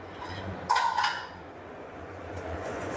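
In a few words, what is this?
spoon and cookware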